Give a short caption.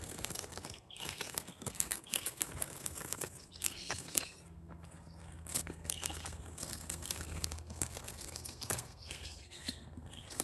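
Guinea pigs chewing and tearing at fresh plants.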